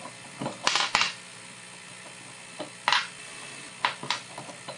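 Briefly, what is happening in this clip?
Scattered light metal clicks and clinks of a hex key and small steel parts of a mini-lathe tailstock being worked and set down on a wooden bench, a dozen or so short knocks, some in quick pairs, over a steady faint hiss.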